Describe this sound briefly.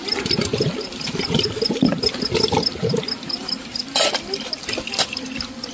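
Water trickling and dripping.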